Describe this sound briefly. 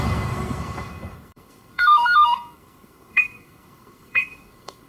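Sound decoder of a PIKO H0 EU07 electric locomotive model, heard through its small speaker.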